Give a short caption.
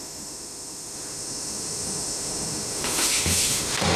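A run of wooden knocks and clunks as someone pushes up out of a wood-framed folding chair.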